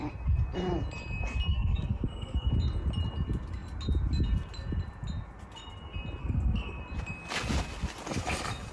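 Chimes ringing: clear high tones of steady pitch, several overlapping, each held briefly before fading, over irregular low thumps. About seven and a half seconds in, a loud rustling hiss lasts about a second.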